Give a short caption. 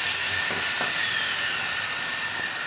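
Electric angle grinder running against a steel shock tab held in a vise, grinding off the rough edges left from cutting. It runs continuously.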